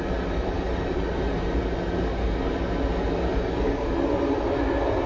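Steady rumble of an old MÁV passenger carriage running along the rails at speed, heard inside its toilet compartment.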